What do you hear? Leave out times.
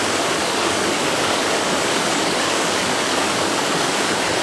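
Small waterfall on a mountain stream pouring into its plunge pool: a steady, unbroken rush of falling and splashing water.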